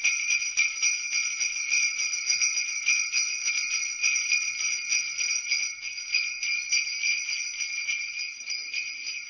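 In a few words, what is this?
sleigh bells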